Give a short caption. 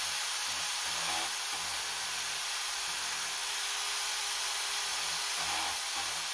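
Electric drill in a homemade drill press running steadily while drilling into a thin wooden strip.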